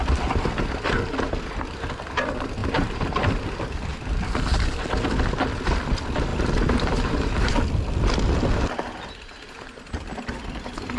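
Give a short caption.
Mountain bike riding down a dirt trail: tyres rolling over the ground, and the bike rattling with many sharp knocks, over a low wind rumble on the microphone.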